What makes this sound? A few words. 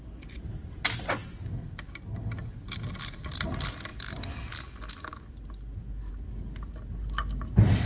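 hydraulic pump parts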